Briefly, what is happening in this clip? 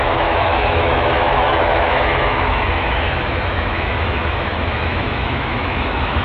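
Engines of a twin-turboprop airliner and a Boeing 787-10 airliner running at taxi power as both taxi past.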